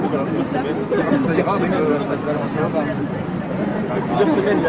Place de l'Albertine, Bruxelles, Belgium - Balance ton bar demonstration
Demontstration to boycott bars and discos and denounce drug-related sexual abuse in them.
There have been a lot of testimonies along the evening, in this recording you can hear some journalists making interviews of participants.
Tech Note : Sony PCM-D100 internal microphones.